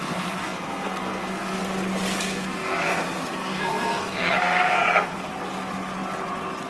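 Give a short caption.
California sea lion calling.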